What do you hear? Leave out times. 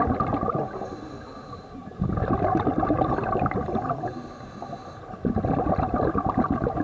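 Scuba regulator breathing heard underwater.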